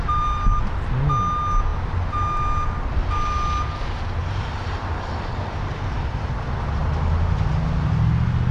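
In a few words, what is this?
crossing bell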